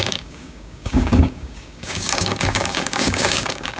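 Handling noise from hands moving small toys on a table: a sharp click, a soft knock about a second later, then a crinkling rustle lasting about a second and a half.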